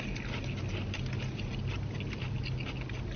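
Chewing and crunching of Hot Cheetos chips: many small, irregular crisp clicks over a steady low hum.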